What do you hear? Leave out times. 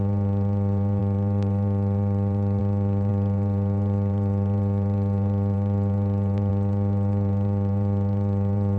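Steady electrical hum, like mains hum, with a stack of overtones and a few faint clicks; it is the only sound, since the silent film footage carries no recorded sound.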